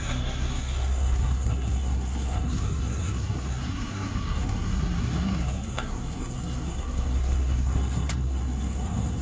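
Motorcycle engine running at low revs as the bike is ridden slowly, the sound swelling a little about a second in and again near the end.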